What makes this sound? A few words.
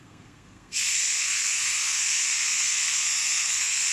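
hiss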